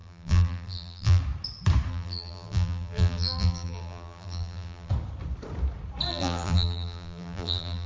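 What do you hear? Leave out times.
A basketball game on a hardwood gym floor: the ball bouncing in repeated sharp knocks and sneakers squeaking in short high chirps, echoing in the large hall.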